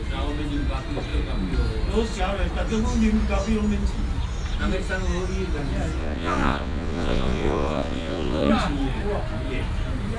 宜蘭中山公園, Luodong Township - in the park
in the park, A group of old people playing cards, Binaural recordings, Sony PCM D100+ Soundman OKM II